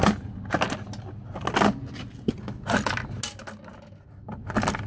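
Hard plastic engine cover of a Kohler XT675 mower engine clicking and rattling as it is worked loose and lifted off: a series of sharp knocks spread over a few seconds.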